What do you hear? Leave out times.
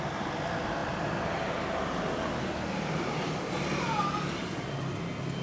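Jet airliner engines heard from a distance: a steady rush with slowly sweeping tones.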